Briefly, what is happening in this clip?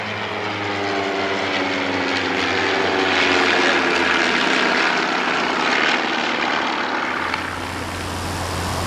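A formation of single-engine propeller planes passing overhead, their engine tone sliding in pitch as they go by and growing louder.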